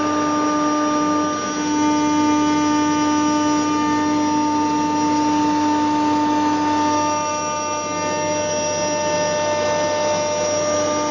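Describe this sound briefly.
CNC router spindle milling 15 mm thick aluminium with a spiral cutter. It gives a steady machine whine made of several held tones that fade and come back as the cutter moves through the cut.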